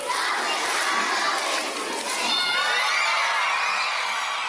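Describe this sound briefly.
A large crowd of children shouting and cheering all together, steady and loud.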